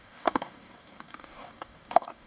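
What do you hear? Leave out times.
Scattered sharp metallic clinks and taps, a few of them ringing briefly. A stainless steel mug is knocked against the rim of a Jetboil cooking pot to tip minute rice into chili, with the spoon in the pot rattling.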